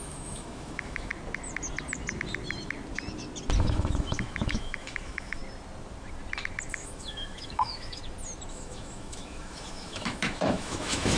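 Smartphone keyboard clicks as a text message is typed, in quick runs of about six taps a second, over small birds chirping outside. A soft low thump comes about three seconds in, and near the end the bedding rustles and knocks as someone moves in bed.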